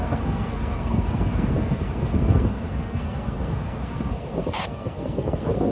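Slow-moving freight train rolling past: a steady low rumble of steel wheels on rail as covered hopper cars go by, with a brief sharp metallic sound about four and a half seconds in.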